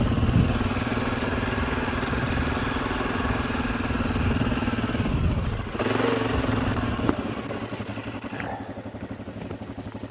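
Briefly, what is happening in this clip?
Suzuki KingQuad 750 ATV's single-cylinder engine running steadily while the quad is ridden slowly.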